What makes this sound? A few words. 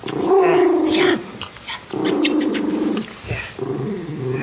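dog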